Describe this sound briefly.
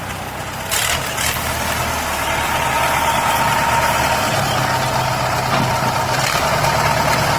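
Belarus MTZ-50 tractor's four-cylinder diesel engine running steadily.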